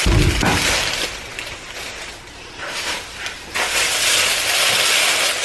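Thin plastic grocery bag rustling as packaged groceries are pulled out of it, with two thumps about half a second and just under half a second in.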